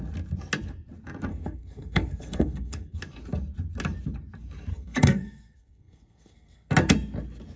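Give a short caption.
Irregular clicks, knocks and rattles of a folding hex-key set working the reset lock of a Siemens manual fire alarm pull station, the station's plastic handle and cover clacking as it resists being reset.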